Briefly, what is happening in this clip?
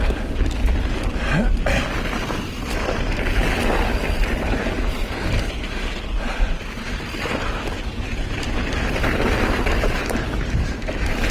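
Specialized Stumpjumper mountain bike ridden fast down a dirt singletrack: a continuous rush of tyre noise and wind rumble on the camera microphone, with the bike rattling and a few sharp knocks as it hits bumps.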